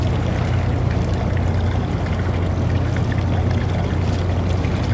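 Steady low rumble of the Hyuga-class helicopter destroyer under way, with a wash of water noise over it.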